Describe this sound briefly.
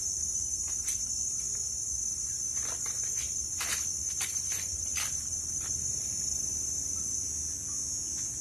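Steady high-pitched chirring of insects.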